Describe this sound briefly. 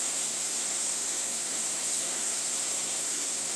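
Waterfall pouring into a plunge pool: a loud, steady rushing of falling water.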